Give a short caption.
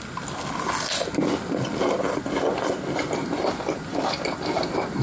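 A person chewing a mouthful of leafy salad with onion and avocado.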